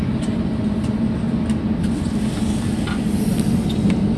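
Steady low cabin rumble of an Airbus A350-900 taxiing, with a few faint scattered ticks.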